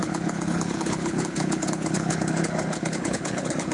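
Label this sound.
motorcycle engine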